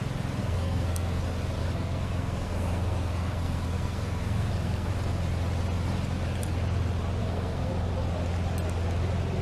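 Engine of a silver 2011/2012 Volkswagen CrossFox idling steadily: a constant low hum with an even hiss over it.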